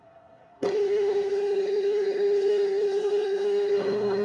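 Homemade CNC router's spindle motor cutting in suddenly about a second in and then running at speed with a steady high whine. Near the end, a second tone glides up and down over it as the axis motors move the cutter into position.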